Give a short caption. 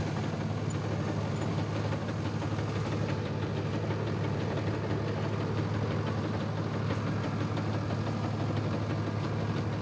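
Sonalika RX 60 tractor's diesel engine running steadily with a constant low drone while it pulls a straw reaper through wheat stubble, heard from the driver's seat.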